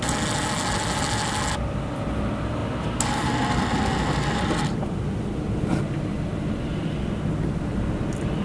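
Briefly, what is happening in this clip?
Road and engine noise inside a moving car's cabin.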